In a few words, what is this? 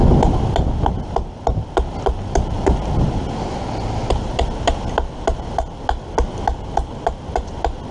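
wood chopping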